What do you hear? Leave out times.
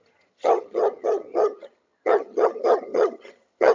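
A dog barking repeatedly in quick runs of several barks, with short pauses between the runs.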